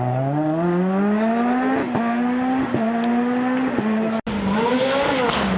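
Peugeot 207 S2000 rally car's two-litre four-cylinder engine revving hard as the car accelerates away from a tight bend, its pitch climbing, with short cracks at the gear changes. About four and a half seconds in it gives way to another 207 S2000's engine, dropping and rising in pitch twice.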